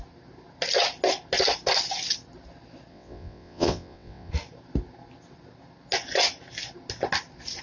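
Spoon scraping and knocking against a plastic mixing bowl while stirring a mixture: a run of quick scrapes and clicks about half a second in, single knocks in the middle, and another run near the end.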